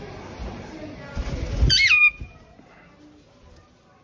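Alexandrine parakeet giving one short, loud squawk about two seconds in. Its pitch wavers and then drops, and a brief rustle comes just before it.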